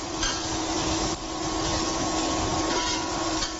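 A metal spoon stirring sliced onions frying in oil in a stainless steel pot, scraping and knocking against the pot a few times. Under it runs a steady electrical hum and crackling distortion, which the uploader puts down to the cook's pacemaker.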